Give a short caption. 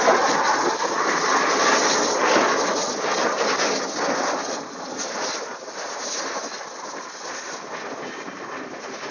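Steam locomotive 35028 Clan Line, a Southern Railway Merchant Navy class Pacific, passes close by with a loud rush of noise and steam hiss.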